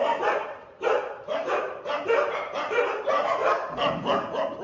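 Several shelter dogs barking and yipping in quick succession, their short barks overlapping.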